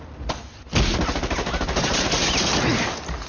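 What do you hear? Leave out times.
Submachine gun firing long bursts of automatic fire.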